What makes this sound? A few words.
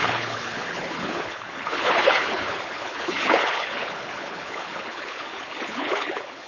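ocean waves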